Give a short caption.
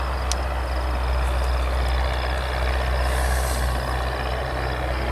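Steady outdoor background noise: a low rumble and hiss.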